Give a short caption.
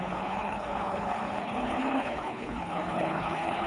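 Engine of a Group H slalom car revving hard as it accelerates through a cone course.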